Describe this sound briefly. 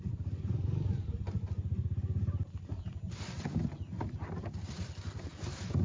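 A small engine idling steadily with an even, rapid pulse.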